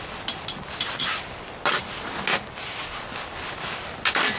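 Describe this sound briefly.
Metal cutlery clinking and clicking as a spoon and fork are drawn from a fabric cutlery roll and set down on a hard camp tabletop, with cloth rustling between the clicks.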